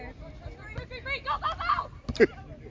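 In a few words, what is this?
volleyball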